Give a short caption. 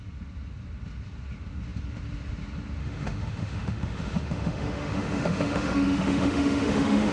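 TasRail freight train led by two diesel-electric locomotives passing: the locomotives grow louder on approach and go by with a steady low tone. The empty container and log wagons follow, clicking rhythmically over the rail joints.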